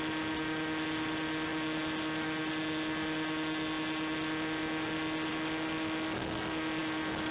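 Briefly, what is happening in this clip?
Electric motor and propeller of a Ranger G2 RC foam plane heard close up from its onboard camera in flight.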